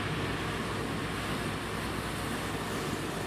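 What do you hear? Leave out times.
Semi-truck's diesel engine running steadily as the tractor-trailer drives slowly past.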